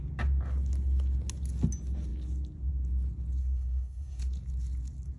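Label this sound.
hand tool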